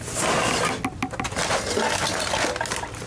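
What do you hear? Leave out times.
Old metal cans and scrap iron clattering and rattling in plastic sacks as they are lifted and loaded into a vehicle, a string of irregular clanks.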